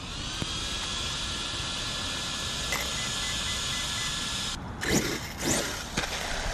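Arrma Kraton EXB RC truggy's brushless motor and drivetrain whining on 6S, rising in pitch as it speeds up and then holding steady for about four seconds. The whine cuts off suddenly just before four and a half seconds in, followed by a few sharp knocks and thuds.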